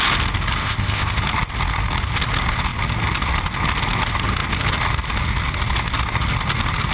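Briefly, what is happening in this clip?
Freefall wind rushing over the camera's microphone during a skydive, loud and steady.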